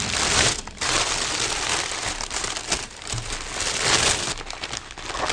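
Packaging crinkling as it is unwrapped by hand: a white wrapping sheet is pulled back and a clear plastic bag is handled around a model horse. The rustling goes on, with a short break about a second in, and is softer in the second half.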